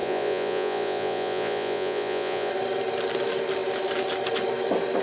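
Stand mixer with a paddle attachment switching on and running steadily, its motor giving an even hum as it beats a thick cream cheese filling.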